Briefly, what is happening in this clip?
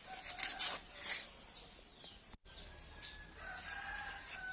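Chicken calling: several squawks and clucks.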